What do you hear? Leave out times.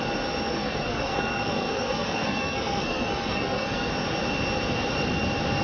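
Boeing 767-300ER's twin turbofan engines running as the airliner taxis, a steady whine of several high tones over a broad rumble.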